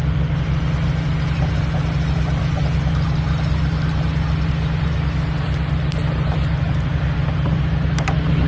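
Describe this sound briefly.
A steady low hum, like a small engine idling.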